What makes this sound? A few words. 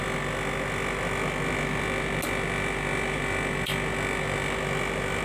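hum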